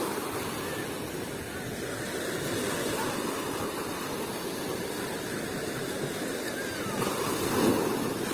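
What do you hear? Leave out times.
Small Sea of Azov waves washing onto a sandy beach.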